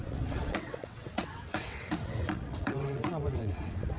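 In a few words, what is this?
knife chopping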